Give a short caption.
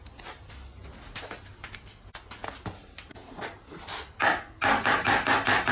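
Cordless power driver running in the valve-body bolts on an automatic transmission, in a few short bursts.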